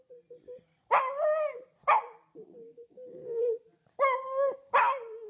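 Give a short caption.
A dog 'singing': a string of about six short barking howls that bend up and down in pitch, with a low, steady whine running between them.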